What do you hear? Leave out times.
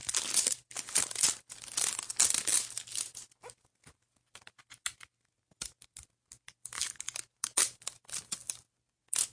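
Packaging being torn open and crinkled by hand in irregular scratchy bursts, with a couple of short pauses.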